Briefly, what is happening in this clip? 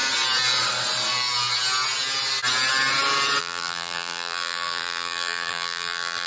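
Handheld cutoff wheel grinding through the rusted steel floor pan of a 1968 Pontiac Firebird, its whine wavering in pitch as it bites into the metal.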